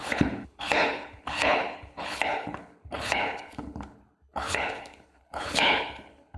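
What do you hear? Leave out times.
A chef's knife chopping through raw potato on a bamboo cutting board.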